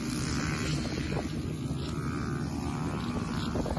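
Motocross dirt-bike engines revving, their pitch rising and falling as they work around the track, under a heavy rumble of wind on the microphone.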